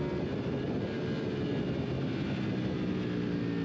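BMW F 900 R race bike's parallel-twin engine running hard at high revs, with wind rushing over an onboard camera; the engine pitch holds fairly steady.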